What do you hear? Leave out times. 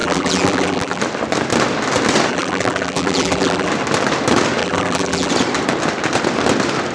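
Chinese New Year fireworks going off in large numbers across a city: a dense, unbroken crackle of overlapping bangs and pops, with louder bursts now and then.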